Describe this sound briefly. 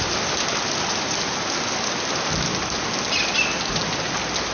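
Steady rain pattering, with several dull low booms at irregular intervals. The booms are unexplained: the recorder says they come only when it rains and are too rhythmic to be thunder.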